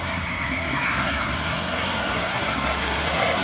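Steady road traffic rumble, with faint indistinct voices in the background.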